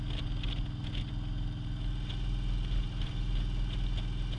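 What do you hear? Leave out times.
Touring motorcycle's engine running steadily at road speed, heard from the rider's seat behind the fairing.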